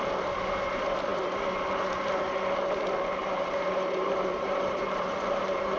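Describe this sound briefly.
Zugo e-bike under way: the electric motor gives a steady whine of several held tones over a low rumble of wind and tyres.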